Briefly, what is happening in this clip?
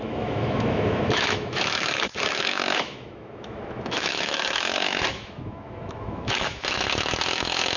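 Cordless DeWalt power driver running bolts into a water pump housing.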